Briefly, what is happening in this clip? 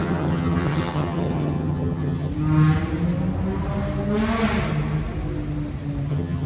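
Street traffic on wet roads: a steady low rumble.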